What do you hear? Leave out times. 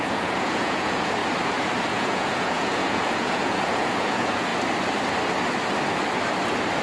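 A steady, even rushing noise that holds at one level throughout, with no rhythm.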